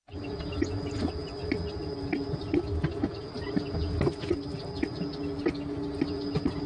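After a brief silence, irregular sharp clicks and knocks of PVC pipe and fittings being handled and brushed with solvent cement, over a steady low hum with a faint high whine.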